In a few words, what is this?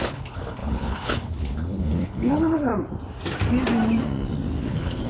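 dog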